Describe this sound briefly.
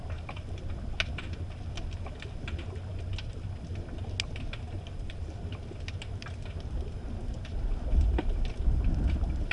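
Underwater ambience picked up by a submerged camera: a steady low rumble with scattered sharp clicks and ticks.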